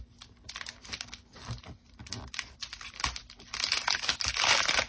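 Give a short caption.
Clear plastic sleeve around a sticker sheet handled by hand.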